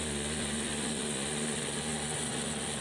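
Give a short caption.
Mahindra MM640DP jeep's engine running at steady revs as the jeep crawls through deep mud.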